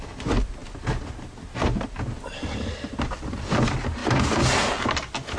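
Hard plastic center console of a Jeep Cherokee XJ being worked loose and lifted out: scattered knocks and clicks of plastic against plastic, with a louder scraping rattle about four seconds in.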